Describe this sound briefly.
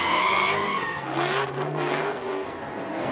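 Dodge muscle cars doing donuts: engines revving hard.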